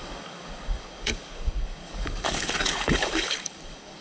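A cast with a baitcasting rod and reel: a sharp click, then about a second of noisy whirring as the spool pays out line, with a sharp tap partway through.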